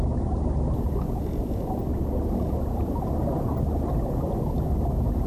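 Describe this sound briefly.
Steady low rumble of river current heard from underwater, most of it deep and dull.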